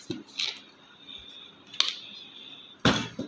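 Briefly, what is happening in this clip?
A few scattered clinks and knocks of kitchen utensils and containers being handled around a pan.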